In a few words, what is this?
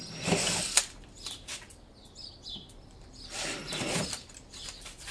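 birds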